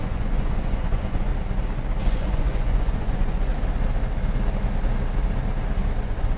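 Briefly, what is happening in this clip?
Steady low rumble inside the cabin of a Cadillac SRX, its engine running.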